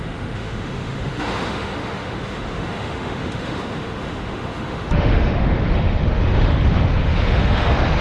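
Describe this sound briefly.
Sea surf breaking on a rocky shore, with wind on the microphone.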